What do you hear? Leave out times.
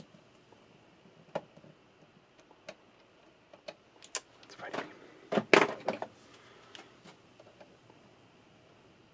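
Scattered light clicks and taps of a screwdriver and small metal and plastic parts as the eject motor is fitted and screwed into an Apple MF355F floppy drive's chassis.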